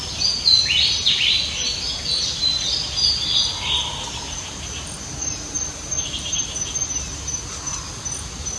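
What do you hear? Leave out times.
Outdoor ambience: a steady high insect drone.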